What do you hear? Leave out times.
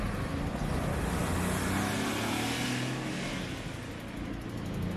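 Road traffic: cars passing close by one after another, each one swelling and fading, about four passes over steady street noise.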